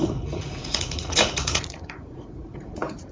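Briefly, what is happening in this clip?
Plastic snack bag crinkling and rustling in several bursts as biscuits are shaken out and handled, with quieter handling noise between the bursts.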